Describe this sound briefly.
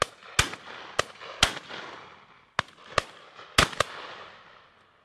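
Shotguns firing repeatedly from several guns along the line, sharp reports near and far, each trailing a long rolling echo.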